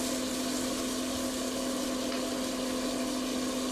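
Steady hum of a running electric motor, with one constant low tone over an even hiss.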